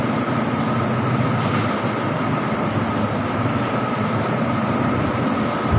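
Steady background noise with a constant faint high tone running through it.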